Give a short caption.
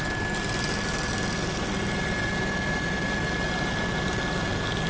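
Helicopter in flight heard from inside the cabin: a steady, loud din of rotor and engine, with a thin high whine through it that grows stronger and fades at times.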